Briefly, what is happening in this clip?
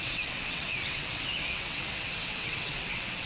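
Forest ambience at a tropical bird feeder: a steady high insect chorus.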